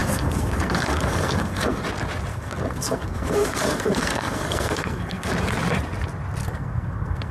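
Hang glider sailcloth rustling and crinkling in short, irregular bursts as the sail is handled, quieter for the last second or two.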